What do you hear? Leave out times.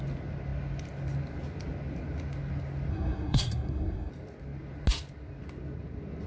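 MCC mini bolt cutter snipping through steel B40 chain-link fence wire.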